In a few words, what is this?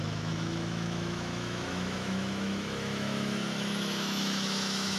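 tractor engine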